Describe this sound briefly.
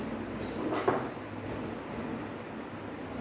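Hand-handling noise at a wiring bench.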